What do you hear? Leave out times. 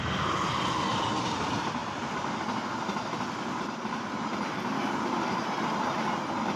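Passenger train of stainless-steel coaches passing close by at speed: a steady rush with the clatter of wheels over rail joints.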